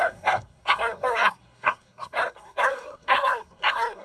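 Several young Aussiedoodle puppies yipping and whining, excited, in a quick run of about ten short, high barks.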